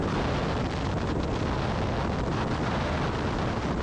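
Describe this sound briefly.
Steady wind rush on the microphone of a sport motorcycle riding at road speed, with the bike's running engine and tyre noise mixed in beneath it.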